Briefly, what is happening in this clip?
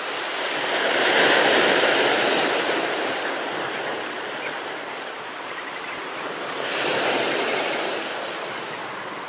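Ocean surf breaking on a beach.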